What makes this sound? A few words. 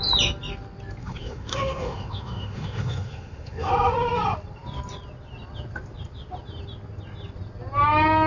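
animal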